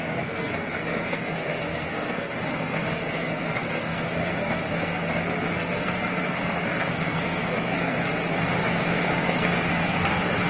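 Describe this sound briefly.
Iseki HC80 rice combine harvester running steadily while cutting rice.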